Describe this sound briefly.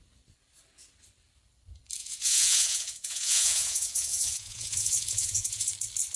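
Fresh rice koji grains poured from a wooden bowl into a stainless steel bowl.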